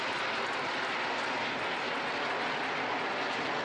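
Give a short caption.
Formation of Aermacchi MB-339 jet trainers passing overhead: the steady, loud roar of their turbojet engines.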